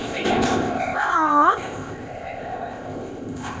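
A single drawn-out vocal exclamation, its pitch dipping and then rising, about a second in, over the hum of a busy indoor hall, with a couple of faint knocks.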